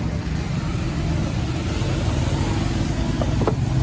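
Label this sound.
engine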